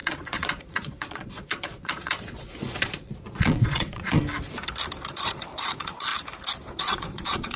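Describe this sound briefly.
Hand tools clicking and knocking on the alternator's mounting bolt and bracket as the bottom bolt is worked out.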